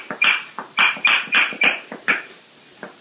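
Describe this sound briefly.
Dog chewing a plush squeaker toy.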